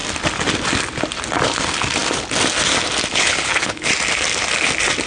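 Clear plastic bubble wrap crinkling and crackling as hands pull it off a small cardboard card box, with many sharp crackles throughout.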